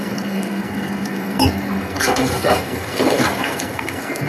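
A spoon stirring chicken masala in a pressure cooker pot: repeated scraping strokes against the metal, with one sharp knock about one and a half seconds in.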